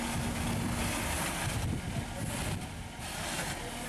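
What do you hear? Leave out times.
JCB 3DX backhoe loader's diesel engine running under load while the backhoe digs.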